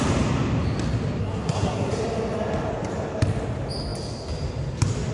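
Volleyball being struck and bouncing on a gym floor: separate sharp slaps and thuds at uneven intervals, echoing in a large hall over a murmur of players. There is a brief high squeak a little past three and a half seconds in.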